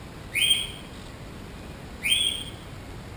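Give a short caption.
A bird calling.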